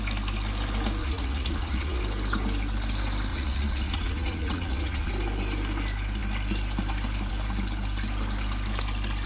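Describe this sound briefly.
Koi pond water running and trickling steadily, with a low steady hum underneath.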